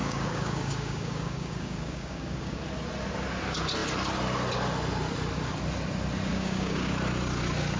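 Background road traffic: passing vehicles swell up and fade away one after another over a low steady rumble, the loudest near the end. A few short high chirps come about three and a half seconds in.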